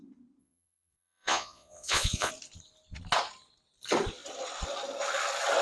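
A longsword cutting through a water-filled plastic milk jug: a sharp hit about one and a half seconds in, followed by a run of knocks and clatters from the cut jug, then a rushing noise that grows over the last two seconds.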